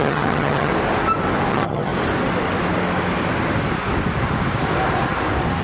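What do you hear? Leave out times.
Steady street traffic noise, with a car driving past close by and a motor scooter approaching.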